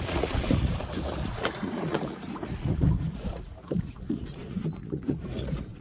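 A gillnet pulled in by hand over the gunwale of a fiberglass fishing boat, with water sloshing and splashing at the hull and the net rustling and knocking against the side.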